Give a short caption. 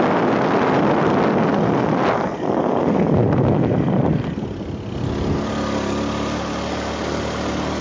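Car on the move, with loud road and wind noise.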